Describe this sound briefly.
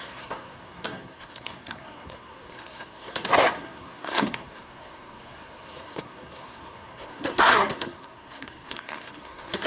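Food-preparation handling noises at a street-food toast stall.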